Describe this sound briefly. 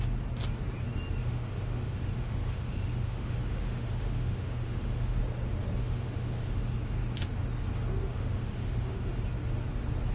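A steady low mechanical hum, like a room fan or air conditioner running.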